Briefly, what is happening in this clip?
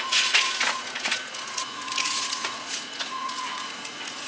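Bakery handling sounds: a spatula scraping chocolate filling from a steel bowl and a plastic dough scraper working the buns in foil pans, with scattered clicks and taps over a steady machine whine.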